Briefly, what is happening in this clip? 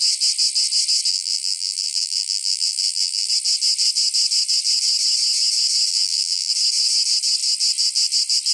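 Loud chorus of cicadas in forest: a steady, high buzz with a rapid pulse, unbroken throughout.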